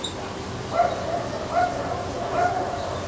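Dry-erase marker squeaking on a whiteboard while writing: three short squeaks a little under a second apart, each rising briefly and then holding.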